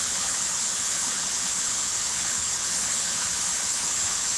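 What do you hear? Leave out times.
BR Standard Class 5 4-6-0 steam locomotive standing still and letting off steam with a steady, high, unbroken hiss.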